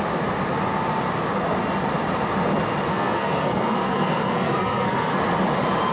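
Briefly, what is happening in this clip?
Running noise inside the passenger car of a JR West 223 series 2000 electric train at speed: a steady rumble of wheels on rail with a steady humming tone.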